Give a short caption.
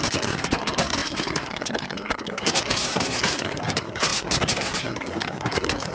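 Strong wind blowing across the microphone: a loud, constant rumble with irregular crackling gusts.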